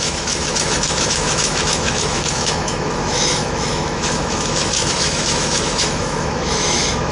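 A silvertip shaving brush is swirled over a puck of shaving soap in a tub to load it: a steady, scratchy rubbing made up of fine, rapid clicks.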